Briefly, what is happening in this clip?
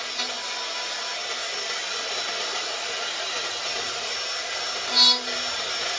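4-axis woodworking CNC router spindle milling the profile of a wooden chair back leg: a steady run of cutting and machine noise with a thin high tone.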